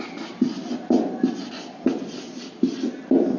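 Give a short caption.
Marker pen writing on a whiteboard: a quick run of short, irregular taps and strokes as letters are formed.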